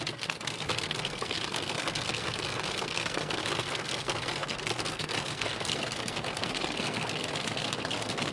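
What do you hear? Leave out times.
Hail and heavy rain pelting a vehicle's roof and windshield, heard from inside: a dense, unbroken patter of countless small hits.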